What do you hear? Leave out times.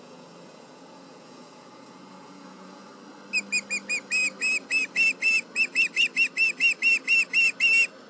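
Ospreys giving alarm calls.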